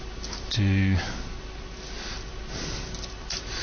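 A few sparse computer keyboard keystrokes as code is typed, the sharpest click near the end, with one short spoken word about a second in.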